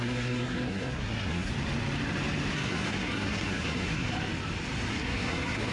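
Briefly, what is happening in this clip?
EN57 electric multiple unit pulling away: a steady low hum while it stands.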